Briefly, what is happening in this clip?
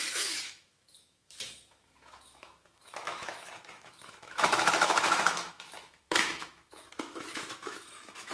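Hands opening small paperboard boxes and handling what is inside: cardboard flaps scraping and tearing, and plastic candy wrappers crinkling, in irregular bursts with pauses.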